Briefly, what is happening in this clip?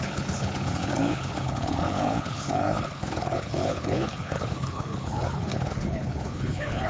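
Off-road dirt bike engine revving, its pitch rising and falling with the throttle as it is worked slowly over logs and rocks, with people talking in the background.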